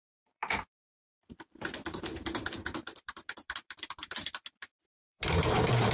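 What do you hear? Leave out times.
Milling machine with a small drill in its chuck: first a run of rapid, irregular ticking.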